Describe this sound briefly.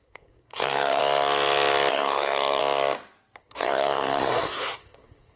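Milwaukee cordless impact driver running in reverse to back a drill bit out of a wooden board while being pulled up on, a test of whether its quick-insert collet holds the bit.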